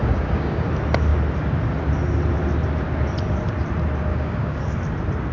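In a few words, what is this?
golf club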